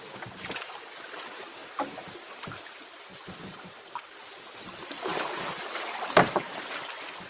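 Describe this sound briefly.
Water sloshing against a small fishing boat's hull, with scattered knocks and rustles from a fishing net being handled and paid out over the side.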